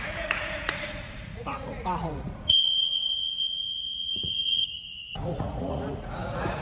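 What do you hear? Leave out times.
A basketball bouncing on a wooden hall floor, several knocks in a row, with players' voices.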